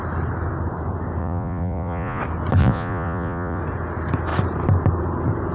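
Low steady hum inside a car cabin, with one sharp knock about two and a half seconds in and a quick double click about four and a half seconds in.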